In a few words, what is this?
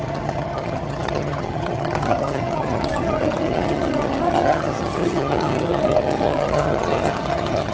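pedestrians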